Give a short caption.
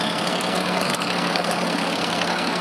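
Ödbjörn forestry forwarder's diesel engine running steadily as the machine drives loaded with logs.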